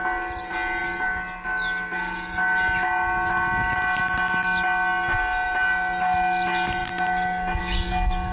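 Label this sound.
church bell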